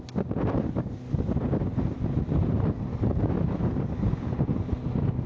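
Wind buffeting the microphone on a RIB running at speed over choppy water, with the boat's engine droning steadily underneath and the hull slapping and spraying through the waves.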